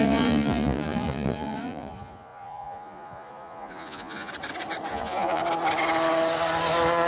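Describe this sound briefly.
Rally cars passing at speed one after another, about five passes. Each engine revs hard and climbs and drops through gear changes as the car comes by and fades away.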